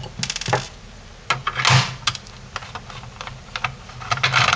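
Clicks and taps of a screwdriver and hands working on the plastic casing of a PS4 power supply, with a sharp snap about two seconds in and a quick run of rattling clicks near the end.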